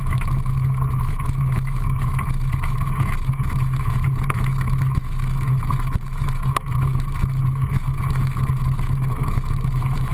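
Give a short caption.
Steady noise of a camera riding on a moving mountain bike: tyres crunching over a gravel trail and wind on the microphone.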